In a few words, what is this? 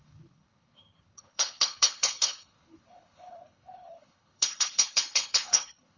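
dove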